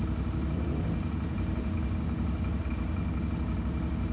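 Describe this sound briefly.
An ATV engine idling steadily, with an even drone that does not change in pitch or loudness.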